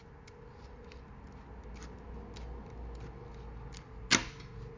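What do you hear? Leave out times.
A rear main seal housing being worked by hand onto the back of an engine block over the crankshaft: light scraping and small clicks.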